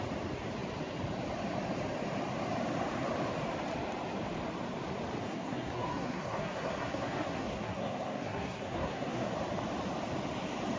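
Sea surf breaking and washing up a sandy shore: a steady rushing wash that swells gently every few seconds.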